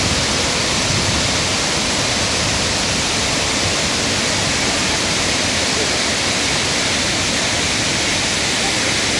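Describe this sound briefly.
Shiraito Falls' curtain of many thin cascades pouring over a rock wall into a plunge pool: a steady, even rush of falling water.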